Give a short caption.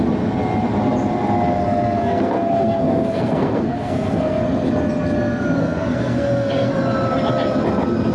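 Nankai Main Line electric train running, heard from behind the cab, with sharp clicks as the wheels pass rail joints and points.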